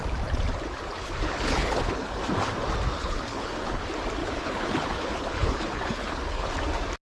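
River current running over a shallow stony riffle, a steady rushing with a low rumble underneath. The sound cuts off abruptly about seven seconds in.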